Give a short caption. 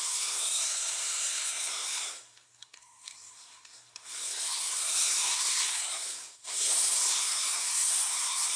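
Duratrax Evader RC truck's Titan electric motor whining at high revs while the truck spins donuts in a shallow puddle, its pitch swinging up and down with the throttle.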